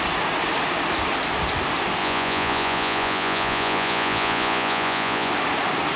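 Steady rushing of the River Nile's rapids, with faint, evenly spaced chirps of an insect above it.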